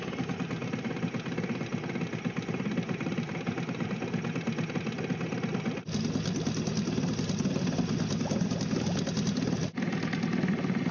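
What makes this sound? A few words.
boat engine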